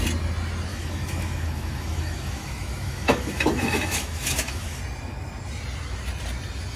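Sharp clicks and a metallic clank with a brief ring as steel charcoal chimney starters and a butane torch lighter are handled, over a steady low rumble.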